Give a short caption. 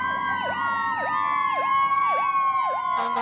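Several emergency vehicle sirens sounding at once, overlapping wails and yelps rising and falling in pitch as a line of fire trucks passes. Truck engines rumble beneath.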